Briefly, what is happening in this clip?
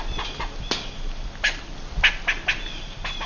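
Harsh animal chattering calls, given in repeated runs of rapid clicks and short chirps.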